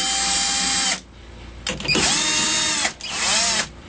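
Power drill with a socket extension driving down the through bolts of a GM CS144 alternator in three short runs, its motor pitch rising and falling each time. The bolts are run almost down, to be finished by hand.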